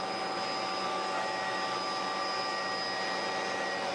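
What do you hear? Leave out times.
MD 500 helicopter in cruise flight heard from inside the cabin: its turboshaft engine and rotors make a loud, steady noise with several steady whining tones over it.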